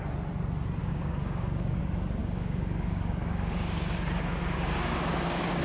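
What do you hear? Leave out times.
AH-64 Apache attack helicopter flying toward and past: a steady rotor drone that grows louder as it nears.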